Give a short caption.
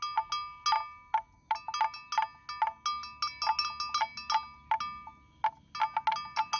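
Bells clanking in quick, irregular strikes, as from neck bells on a herd of water buffalo.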